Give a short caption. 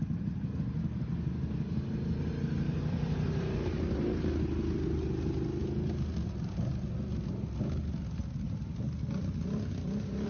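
ATV engines running and revving across a run of cut-together clips.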